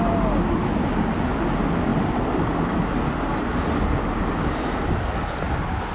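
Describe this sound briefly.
Steady road and traffic noise of vehicles moving on a freeway, with a few faint short tones rising out of it now and then.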